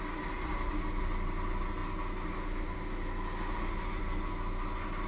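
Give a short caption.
Electric hand mixer running steadily in a bowl, a constant motor whine with a low hum and no change in speed.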